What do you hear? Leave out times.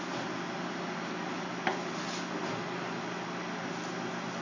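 Steady background hum like a ventilation fan or air conditioner.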